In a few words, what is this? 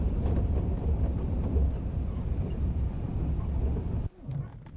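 vehicle engine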